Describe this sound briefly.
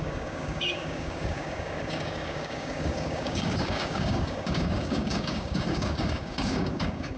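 Volvo EC480 L excavator's diesel engine running steadily under hydraulic load, with loud clattering knocks of broken asphalt chunks as the bucket works the pile and drops its load into a tipper truck.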